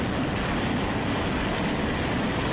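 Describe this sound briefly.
Wind rushing over the microphone at riding speed.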